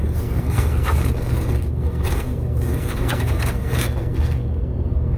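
Paper drape and wrapping crinkling and a plastic catheter-kit tray rustling as they are gathered up, in short irregular rustles, over a steady low hum.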